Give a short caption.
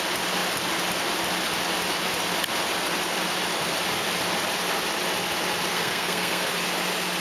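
Small sheet-fed offset press with inline numbering, perforating and collating units running: a steady, dense machine noise with a constant low hum.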